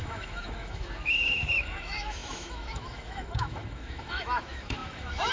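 A referee's whistle blows briefly about a second in. About two seconds later comes the sharp thud of a football struck for a free kick, and a second sharp knock follows about a second and a half after that. Near the end, players' voices break into loud shouting as the shot goes in.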